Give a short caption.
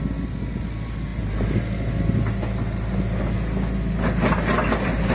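Kobelco mini excavator's diesel engine running steadily while its grapple arm swings a sack of rubbish over a dump truck.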